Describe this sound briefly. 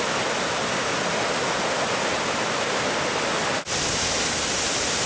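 Large waterfall pouring down a rock face.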